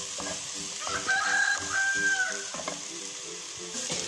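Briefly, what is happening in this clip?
A spatula stirs and scrapes onion, chilli and garlic masala sautéing in a non-stick pan, with a steady frying sizzle and scattered scraping ticks.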